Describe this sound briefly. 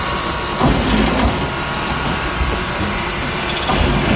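Sierra Railway No. 28, a Baldwin 4-6-0 steam locomotive, hissing steam steadily.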